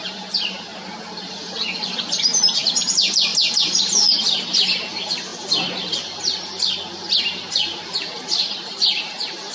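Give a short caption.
Bird calls.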